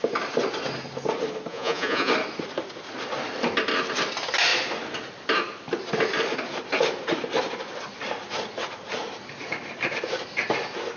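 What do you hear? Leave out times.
Hands feeding a ribbed rubber serpentine belt through a car's engine bay: irregular light knocks, clicks and rubbing as the belt is twisted past the water pump and tensioner pulleys, with a sharper knock now and then.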